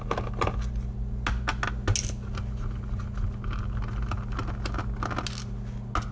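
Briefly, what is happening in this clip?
Irregular small clicks and taps of a screwdriver and small screws on the plastic bottom case of an HP ProBook 450 G1 laptop as its bottom-cover screws are removed one after another, over a steady low hum.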